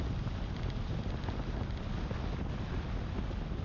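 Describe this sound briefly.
Steady low rumble of wind buffeting the microphone and road noise from a car driving along.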